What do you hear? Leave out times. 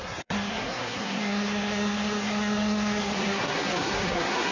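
Outboard motors of center-console fishing boats running at speed, a steady engine tone over wind and rushing water.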